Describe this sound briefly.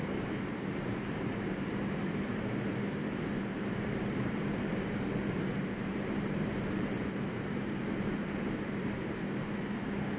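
JR 701-series electric train running at a steady speed, heard from inside the car: an even rumble of wheels on rail with a constant low hum.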